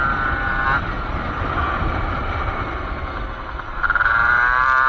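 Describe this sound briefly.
1978 Honda Hobbit moped's tuned 50cc two-stroke single (Stage6 R/T MK1 kit) pulling away from idle under hard throttle.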